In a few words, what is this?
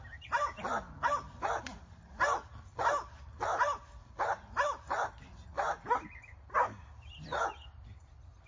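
dog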